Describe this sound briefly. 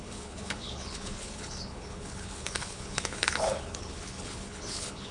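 A steady low buzzing hum with faint soft rustles and light knocks as a shop rag wipes cooking-spray mold release off the mold's mating surface.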